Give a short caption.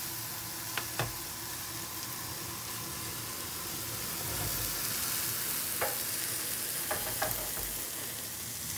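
T-bone steak frying in a hot pan: a steady sizzle of fat and juices, with a few brief sharp clicks or pops scattered through.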